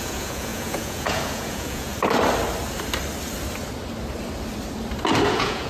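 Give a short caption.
Handling noise from the parts of a small radio-controlled model aircraft being fitted together.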